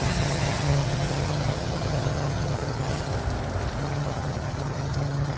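Steady low rumble of distant road traffic with a faint hiss over it.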